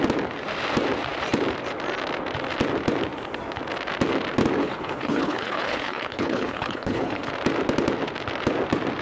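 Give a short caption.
Fireworks display: aerial shells bursting one after another, with crackling between the bangs.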